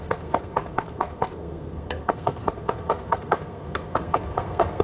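Steel chisel being struck with a mallet, cutting into sandstone: sharp clinking taps about four or five a second, in runs broken by short pauses about one and a half and four seconds in.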